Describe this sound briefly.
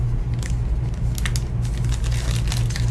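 Foil trading-card pack and clear plastic wrapping crinkling in the hands in scattered short crackles, over a steady low hum.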